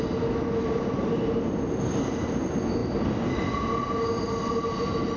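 Budd R32 subway train running in the tunnel: a steady rumble with a high wheel squeal that swells about three and a half seconds in and then eases.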